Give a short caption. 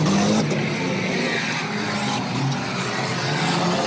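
A pack of stock car engines racing, several at once, revving up and down and overlapping as the cars pass.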